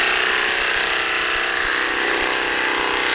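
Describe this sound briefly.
Small electric pet hair clippers buzzing steadily as they trim a little dog's coat.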